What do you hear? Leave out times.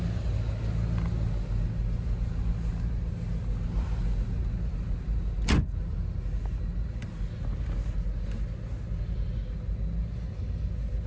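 Corsair roadster's engine idling steadily on its own as it warms up from a cold start, a low even running sound.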